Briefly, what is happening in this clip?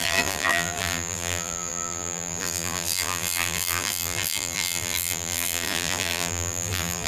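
A steady high-pitched insect chorus, with irregular bursts of sharp clicks and taps from something being handled.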